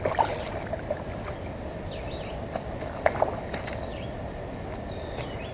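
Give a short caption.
Water splashing as a catfish is released by hand into shallow river water.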